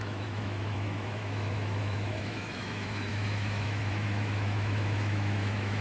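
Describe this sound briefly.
A steady low mechanical hum under a hiss of noise.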